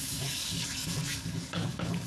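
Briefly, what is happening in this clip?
Minced pork sizzling in a frying pan while a wooden spoon stirs and breaks it up, scraping and tapping against the pan.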